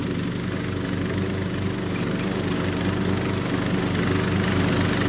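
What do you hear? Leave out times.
MTD riding lawn tractor running steadily while mowing deep grass, growing louder as it drives closer.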